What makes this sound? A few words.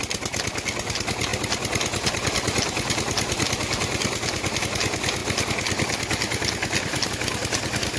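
diesel engine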